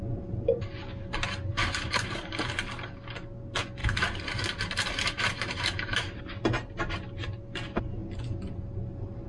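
Parchment baking paper crinkling and rustling, with light clicks, as hands handle wooden skewers of meat and vegetables on a lined oven tray. It comes in bursts over a faint steady hum.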